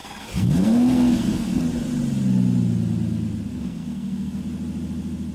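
Car engine revving up about half a second in, then running steadily at a fast idle with its pitch sagging a little, before cutting off abruptly near the end.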